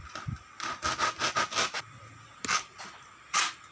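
A styrofoam block scraping and squeaking in a quick run of short strokes, then two louder separate scrapes near the end.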